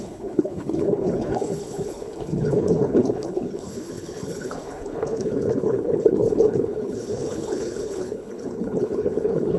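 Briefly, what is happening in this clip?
Scuba diver breathing on a regulator underwater.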